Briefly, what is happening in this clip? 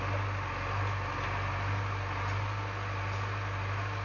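JCB 3DX Plus backhoe loader's diesel engine running steadily under digging load, a low even drone, with a few faint clicks as the bucket works stony soil.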